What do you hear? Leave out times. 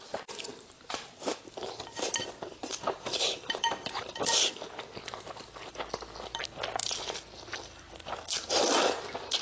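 A person eating noodles in broth from a bowl, slurping and chewing in short, uneven bursts.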